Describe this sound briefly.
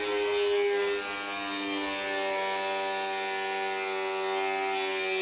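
Cordless angle grinder cutting into the sheet-steel cover of a distribution board enclosure, a steady whine with a hiss of metal being cut.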